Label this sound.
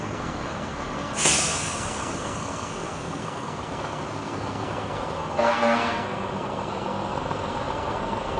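fire truck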